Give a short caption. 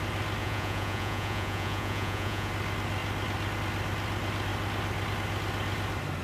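Detroit Diesel DD13 12.8-litre inline-six diesel engine idling steadily on a run stand, with a deep even hum.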